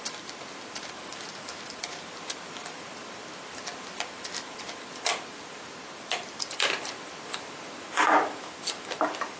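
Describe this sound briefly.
Hands assembling a small robot-car kit: a screwdriver driving small screws through a yellow gear motor's mounting bracket into the chassis plate, with scattered clicks and taps of plastic and metal parts. A few sharper knocks stand out.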